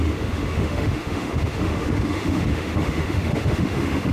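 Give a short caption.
Express passenger train running, heard from inside the carriage.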